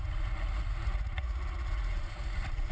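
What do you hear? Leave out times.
31 hp Mud Buddy Hyperdrive surface-drive mud motor running steadily, pushing an aluminium boat under way, heard close up from on board with a deep, continuous hum.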